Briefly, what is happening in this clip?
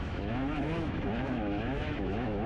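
Enduro dirt bike engine revving up and down continually with the throttle at racing pace, with frequent short knocks over it.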